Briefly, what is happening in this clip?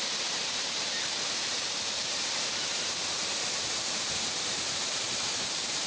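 Waterfall cascading over rock ledges into a pool, a steady rushing heard close up.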